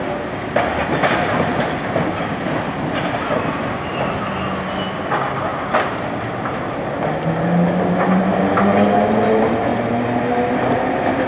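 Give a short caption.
Okayama Electric Tramway 7200-series tram pulling away and passing, over street noise.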